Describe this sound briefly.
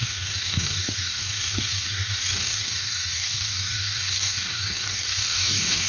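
Small electric motors of battery-powered Thomas & Friends toy engines whirring steadily as they push against each other on plastic track.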